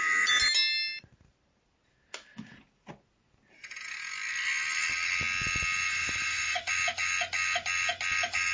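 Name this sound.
hard drive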